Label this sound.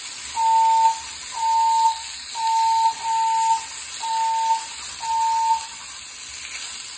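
fire alarm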